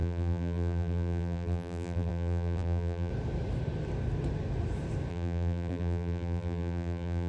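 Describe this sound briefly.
Steady low rumble inside a double-decker bus standing in traffic, with a faint steady hum above it and a few faint ticks.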